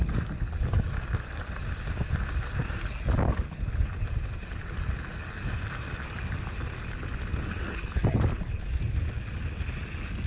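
Mountain bike rolling over a rocky gravel trail: wind buffeting the microphone over the rumble and rattle of tyres and frame, with two louder thumps from bumps about three and a half and eight and a half seconds in.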